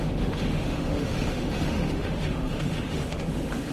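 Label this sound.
wind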